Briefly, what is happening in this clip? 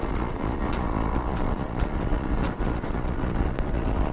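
KTM Duke's single-cylinder engine running at road speed, heard from on the bike with wind rushing over the microphone. The engine note climbs in pitch a few times as it accelerates.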